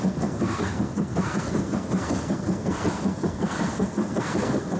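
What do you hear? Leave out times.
LMS Ivatt Class 2 2-6-0 steam locomotive working hard with a train, its exhaust beating in a steady, even rhythm that grows louder as it approaches and passes close by.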